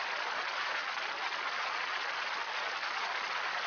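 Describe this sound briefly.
Steady rushing of the slipstream and engine of an open-cockpit light aircraft in flight, an even hiss-like noise with no change in pitch or level.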